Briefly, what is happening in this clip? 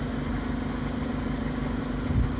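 Van engine idling steadily with its bonnet open, a constant hum and low rumble.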